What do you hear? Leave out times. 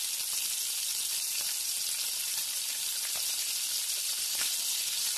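Gram-flour-battered cauliflower pakoras deep-frying in hot oil in a pan.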